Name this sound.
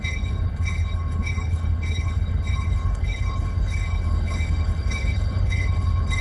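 diesel locomotive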